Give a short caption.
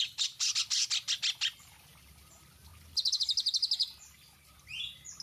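Songbirds singing from a mixed track of cucak cungkok, kapas tembak, cililin and cucak jenggot calls, in fast runs of sharp, high repeated notes.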